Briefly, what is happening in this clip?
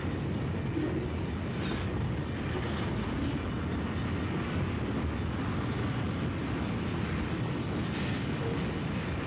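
Freight cars of a Southern Pacific train rolling past: a steady rumble and rattle of steel wheels on the rails, with a few sharper knocks along the way.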